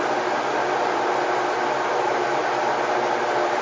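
Steady low background hiss of room noise, with no distinct event.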